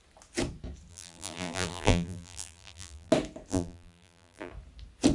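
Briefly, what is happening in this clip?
Thick pink slime with small beads being squeezed and poked with fingers.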